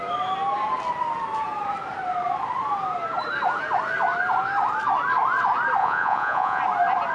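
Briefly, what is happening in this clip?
Several ambulance sirens sounding at once.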